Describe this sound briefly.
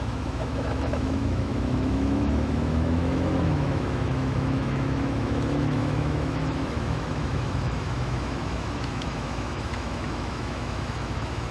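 A motor vehicle passing close by.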